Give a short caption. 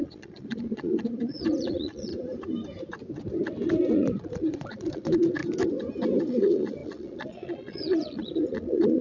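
Low bird cooing, wavering in pitch and repeating without pause, with short high chirps now and then and scattered scratchy clicks.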